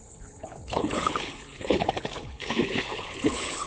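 A hooked tarpon thrashing at the surface on the line, splashing hard in several bursts starting about a second in.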